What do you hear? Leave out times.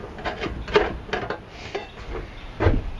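Irregular metal clicks, taps and scraping as a steel EMT conduit connector is worked into a hole drilled in the side of a sheet-steel box.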